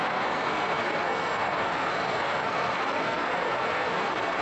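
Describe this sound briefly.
Radio-controlled A-10 model plane in flight, heard through its onboard camera: a loud, steady rush of motor noise and airflow that doesn't let up.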